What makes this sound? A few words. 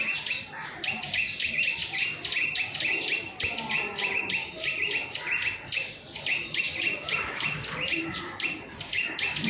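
bird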